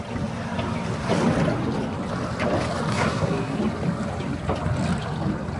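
Wind buffeting the microphone and sea water washing around a small boat, with a steady low hum underneath.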